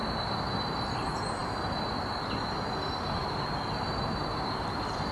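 Diesel switcher locomotive running as it creeps slowly through the yard trackwork: a steady engine rumble with no sharp events.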